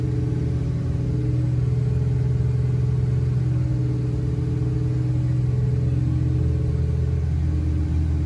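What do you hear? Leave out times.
Aero Commander L-26B's twin piston engines heard from inside the cockpit on the landing approach: a loud, steady drone with a slow, regular waver.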